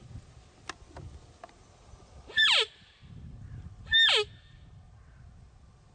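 Roe deer call (blatter) sounded twice, about a second and a half apart near the middle: short, loud, squeaky notes that slide sharply down in pitch. It imitates a roe deer's fiep to lure a buck during the rut, and here it is drawing a curious young fox.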